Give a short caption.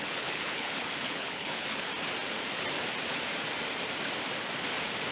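A river in flood, its fast, muddy water rushing over the banks in a steady, loud rush.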